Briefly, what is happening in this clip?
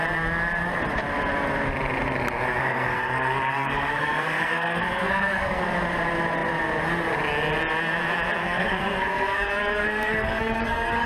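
Two-stroke racing kart engine heard from on board the kart.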